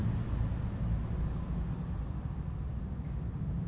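Steady low rumble and hum of background room noise.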